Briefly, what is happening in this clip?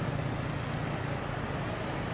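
Heavy diesel box trucks passing close through a sharp bend, engines running under load with tyre and road noise.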